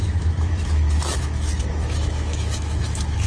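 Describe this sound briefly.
Hand pruning shears snipping and squash leaves rustling and scraping as lower leaves are cut away, in scattered sharp clicks.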